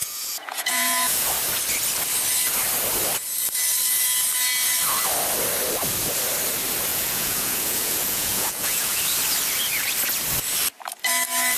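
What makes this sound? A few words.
band saw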